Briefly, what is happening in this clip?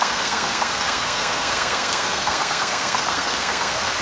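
Steady rainfall, an even hiss of falling drops.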